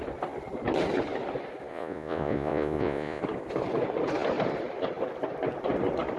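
Many fireworks and firecrackers going off at once across a town: an unbroken run of overlapping bangs and crackles, with a sharper bang about half a second in.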